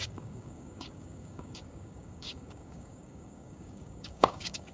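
Tennis rally on an outdoor hard court: sharp pops of a racket hitting the ball and of the ball bouncing, faint at first and loudest in a quick cluster near the end. A steady high-pitched insect buzz runs underneath.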